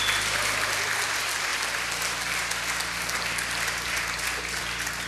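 Audience applauding, many hands clapping together, with a brief high whistle right at the start. The clapping begins to die away near the end.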